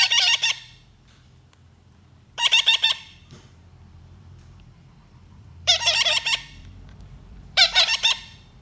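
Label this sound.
parrot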